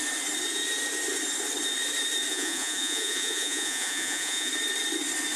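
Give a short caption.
Electric drill with a mixing paddle running steadily, stirring liquid Sika 1 waterproofing mix in a bucket.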